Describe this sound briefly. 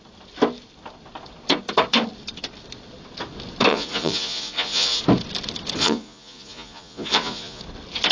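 Storm wind and rain on a vehicle.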